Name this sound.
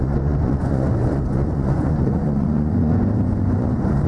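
vehicle engine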